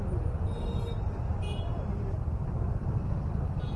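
Busy street traffic with a steady low rumble and voices of a crowd, cut by short high vehicle-horn toots: two about a second apart near the start and another near the end.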